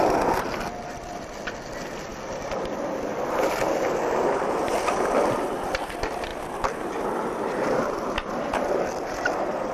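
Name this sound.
skateboard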